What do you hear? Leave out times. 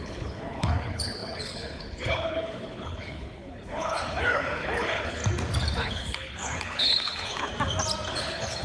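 A basketball bouncing on a hardwood gym floor during a game, amid the voices of players and spectators, all echoing in a large gymnasium.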